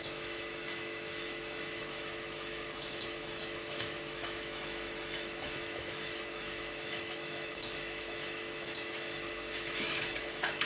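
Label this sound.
computer keyboard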